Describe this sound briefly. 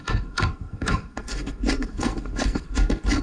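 A small screwdriver tightening a wire into the screw terminal block of a 240 V to 12 V converter.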